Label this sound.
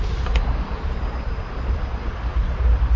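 zipper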